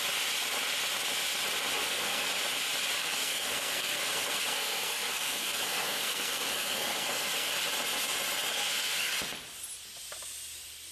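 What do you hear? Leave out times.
Hypertherm Powermax45 XP plasma torch cutting 3/8-inch metal plate.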